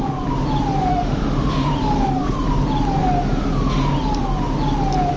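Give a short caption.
Siren sound.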